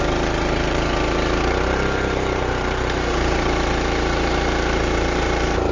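Small gasoline engine of a pressure washer running steadily while the wand sprays with a high hiss. About six seconds in the spray stops and the engine is shut off, its sound dying away: the start-up check before the acid goes down.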